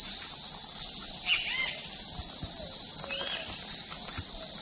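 Steady high-pitched insect chorus, with a few faint short bird chirps rising and falling about one and a half seconds in, at three and a half seconds, and near the end.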